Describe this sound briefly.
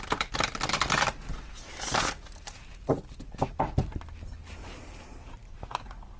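A deck of oracle cards being shuffled by hand.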